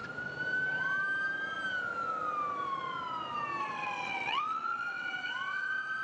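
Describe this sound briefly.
Emergency sirens on a fire engine and a rescue ambulance wailing together.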